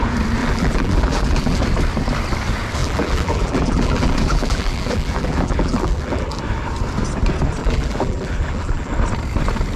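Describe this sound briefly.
Mountain bike riding over a rough trail: steady tyre and riding noise with frequent irregular knocks and rattles from the bike going over bumps.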